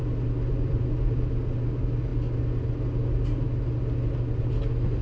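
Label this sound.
packaging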